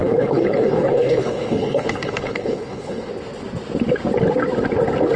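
Scuba diver's exhaled bubbles gurgling from the regulator past the underwater camera. The bubbling fades for a moment in the middle, just after a quick run of sharp clicks, then comes back.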